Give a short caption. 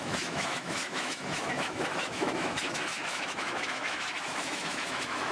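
Tornador compressed-air cleaning gun spraying cleaner over an engine: a loud, steady hiss with a fast rattle running through it and a few brief dips.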